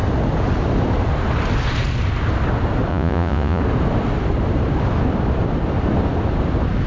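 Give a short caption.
Heavy wind buffeting on the microphone of a camera mounted on a moving vehicle.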